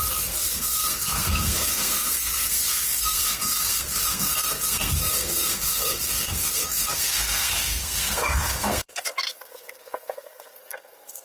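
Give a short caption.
Sandpaper rubbing against a wooden bowl spinning on a lathe.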